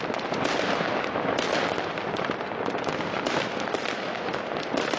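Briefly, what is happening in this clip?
Fireworks going off: a dense, unbroken crackle of many overlapping bangs and pops.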